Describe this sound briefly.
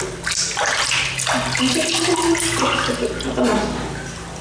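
Water splashing and sloshing in a large plastic washbasin as hands scoop it over a baby monkey being bathed, in uneven splashes that come and go.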